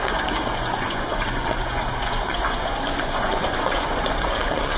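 Cooking oil poured in a thin stream from a plastic bottle into a wok of chopped vegetables, a faint, steady trickle of liquid.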